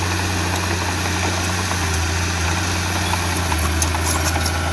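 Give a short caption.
Heavy diesel engine of earthmoving machinery running steadily.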